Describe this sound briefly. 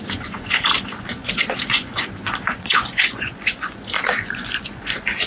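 Close-miked eating sounds: wet chewing, smacking and small clicks of the mouth as a steamed dumpling is bitten and chewed, in an irregular run of short sounds.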